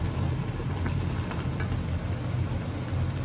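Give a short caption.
Ramen broth boiling in an aluminium Korean ramen pot with a steady low rumble while chopsticks stir the noodles.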